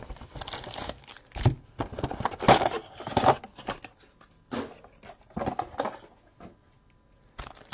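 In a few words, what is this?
card pack wrapper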